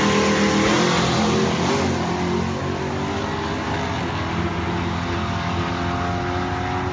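Chevrolet S-10 pickup and the car racing it launching hard off a drag strip start line, engines at full throttle and climbing in pitch. The engines are loudest in the first couple of seconds, then get a little fainter as the vehicles pull away down the track.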